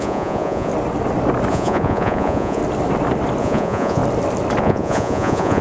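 A boat's engine running steadily with a low hum, under wind buffeting the microphone.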